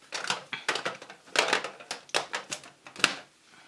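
Plastic makeup compacts and cases clicking and clattering against each other and against a clear acrylic storage box as they are handled and set in, an irregular series of sharp clicks.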